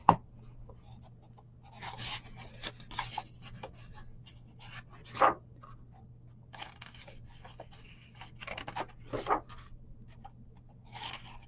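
Paper pages of a coloring book being turned and handled, faint rustles and swishes coming in bursts every couple of seconds.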